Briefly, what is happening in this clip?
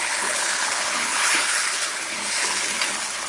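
Chicken pieces sizzling in hot oil in a non-stick karahi, stirred with a spatula.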